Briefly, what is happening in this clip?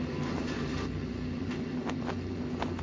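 A steady, low mechanical drone with a constant pitch, like an engine running, with scattered faint clicks over it.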